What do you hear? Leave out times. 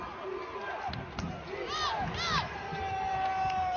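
Basketball game on a hardwood court: a ball bouncing and sneakers squeaking as players run, with spectators' voices and shouts throughout.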